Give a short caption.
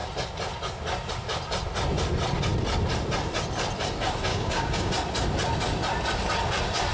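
Steam locomotive running, a quick, even beat over a steady hiss.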